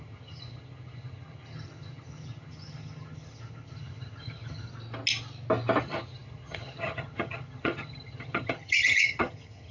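Recorded swiftlet call (a 'suara panggil' lure sound for swiftlet houses) played through a pair of horn tweeters from a small amplifier. After a low steady hum, a run of sharp chirps and clicks starts about halfway in, with the loudest shrill burst near the end.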